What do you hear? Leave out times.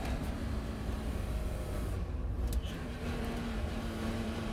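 BMW M3 race car engine heard from inside the cockpit at speed, loud and rumbling. The revs climb and drop as it is driven through the gears.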